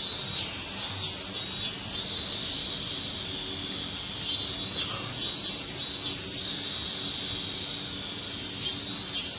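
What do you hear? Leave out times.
Insects such as crickets singing: a steady high shrill.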